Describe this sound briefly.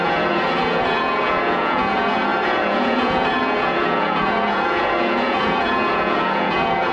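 Ring of ten church bells being rung down, heard loud and close inside the bell chamber: the bells strike one after another in continuous overlapping rounds as their swing is lowered from full circle to rest.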